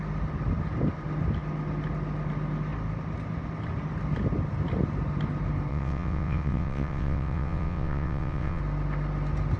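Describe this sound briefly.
Boom truck engine running steadily while its crane lifts a pallet of tiles.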